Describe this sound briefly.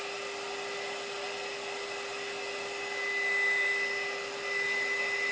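Handheld heat gun running steadily, its fan blowing hot air with a constant hum and a thin high whine.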